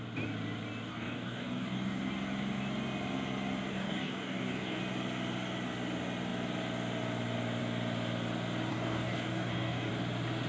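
John Deere 4WD tractor's diesel engine running steadily as the tractor drives forward, getting a little louder about half a second in.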